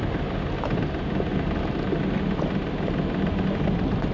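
A boat engine running steadily.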